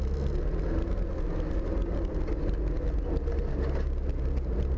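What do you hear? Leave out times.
Off-road vehicle's engine running steadily under load while driving a rutted mud track, heard close from the bonnet.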